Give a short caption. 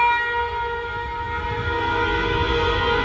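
Many car horns honking at once, overlapping and sustained in a buzinaço, a mass honk of support from a motorcade, over the low running of car engines.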